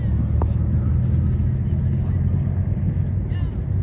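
A motor vehicle's engine idling steadily close by, a low even hum.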